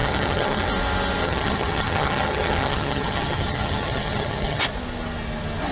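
Onboard audio of an IndyCar's twin-turbo V6 running at high speed with heavy wind rush. About four and a half seconds in there is a sharp crack, and the engine note then drops as the car slows and shifts down.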